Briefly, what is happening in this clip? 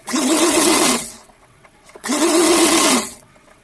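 Sewing machine running in four short bursts as lace is stitched onto the fabric. Each burst carries a wavering whine.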